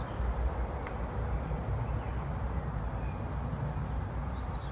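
Outdoor ambience: wind rumbling on the microphone, with a few short bird chirps, most of them near the end.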